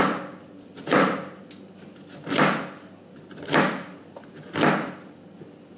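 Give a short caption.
Bitter gourd (karela) being cut with a knife.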